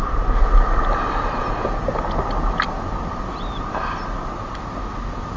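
Outdoor ambience at the water's edge: insects trilling steadily in a high, pulsing drone over a low rumble, with light water movement as a largemouth bass is held in the water, and one sharp click near the middle.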